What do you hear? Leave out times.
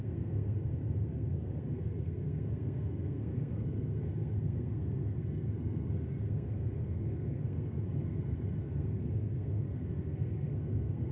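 Cabin noise of a twin-engine jet airliner climbing after takeoff, heard from a window seat over the wing.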